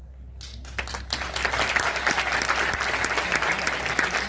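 Audience applauding: a few scattered claps at first, then the full crowd joins in about one and a half seconds in and keeps up a steady applause.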